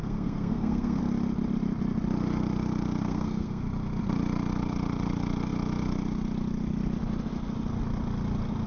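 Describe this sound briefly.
Single-cylinder LO206 four-stroke kart engine heard from the kart, running hard and steadily with brief dips in pitch.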